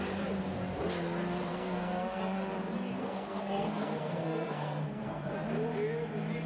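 Rallycross car engines running hard on the circuit, the engine notes rising and falling as the cars accelerate and lift.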